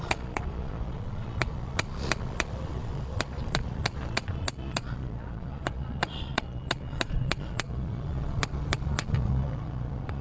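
Small hand hammer tapping metal on a small anvil block, shaping copper nails for a wooden rowing boat: quick, sharp metallic taps at about two or three a second, pausing briefly near the middle, over a steady low rumble.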